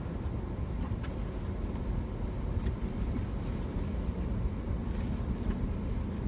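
Steady low driving rumble inside the cabin of a 2015 Jeep Wrangler Unlimited on 37-inch Toyo Open Country mud-terrain tyres, rolling along a snow-covered road, with a few faint ticks.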